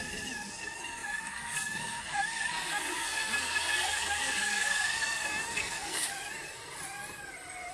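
Electric drive motor and gears of a radio-controlled scale crawler whining as it drives along a trail. The steady high whine wavers a little in pitch, is loudest in the middle, and drops lower near the end.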